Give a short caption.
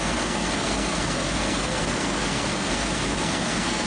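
WashTec SoftCare 2 Pro rollover's dryer blowers running as a loud, steady rush of air over the car, heard from inside the car, with a faint steady whine.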